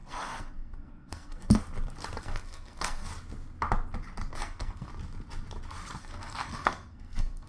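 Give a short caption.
Upper Deck hockey card packs being torn open, their wrappers crinkling, with irregular sharp rustles and crackles as packs, cards and boxes are handled.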